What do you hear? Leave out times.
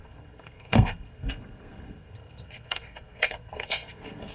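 Hands handling a carbon-fibre-pattern plastic holster shell and fitting small screws and spacers to it: scattered sharp clicks and taps of plastic and hardware with soft rubbing between.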